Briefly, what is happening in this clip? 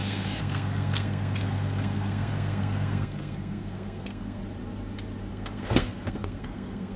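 Prawns frying in a hot non-stick pan.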